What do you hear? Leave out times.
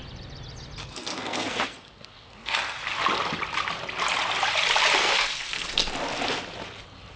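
Water pouring and splashing into a plastic basin as spinach leaves are washed, coming in long rushing surges with brief breaks.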